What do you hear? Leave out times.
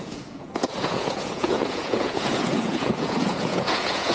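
Snowboard base and edges sliding and scraping over hard-packed snow, with wind on the microphone.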